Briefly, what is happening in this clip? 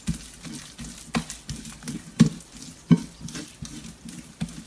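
A hand mixing and kneading sticky sfenj dough in a ceramic plate: irregular soft slaps and squelches, with a few sharper knocks of hand against the plate.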